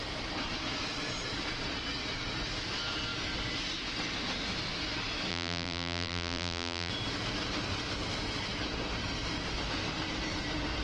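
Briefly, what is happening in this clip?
Double-stack intermodal freight train's container cars rolling past, a loud, steady sound of steel wheels running on the rails.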